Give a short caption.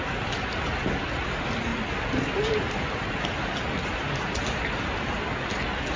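Steady rain from a heavy storm falling on a sheet-metal gazebo roof, an even patter with scattered sharp drop clicks.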